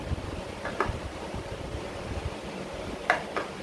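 Plastic sport-stacking cups set down one at a time on the table: about four short light clacks, the loudest a little over three seconds in, over a steady low hum.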